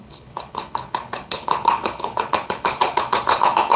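Quick, even tapping of a utensil against a small container, as when stirring a hair-bleach mixture, about seven taps a second with a short ringing note to each. It starts about half a second in and grows louder.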